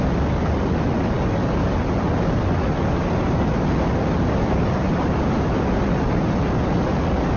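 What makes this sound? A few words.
siren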